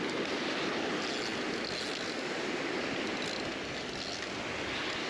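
Steady rush of surf breaking and washing up on a sandy beach, with wind on the microphone.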